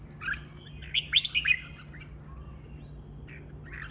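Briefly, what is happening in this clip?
Caged red-whiskered bulbuls singing.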